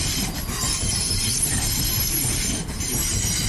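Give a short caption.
South Western Railway Class 450 Desiro electric multiple units running past at the platform.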